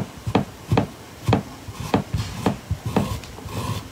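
Mini squeegee scraping chalk paste across a silk-screen transfer on a wooden board, a short, faint stroke about every half second.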